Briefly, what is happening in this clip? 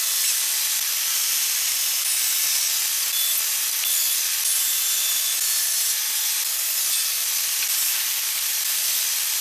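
Bandsaw cutting a curve through a weathered wooden board: a steady hiss of the blade running through the wood.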